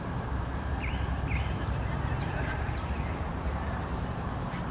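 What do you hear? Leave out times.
Wild birds chirping in open spring parkland.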